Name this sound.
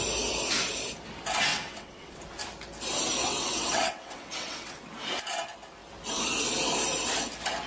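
breathing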